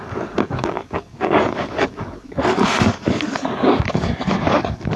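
Irregular clicks, taps and scraping rustles as a handheld phone camera is moved and rubbed against the wire bars of a guinea pig cage.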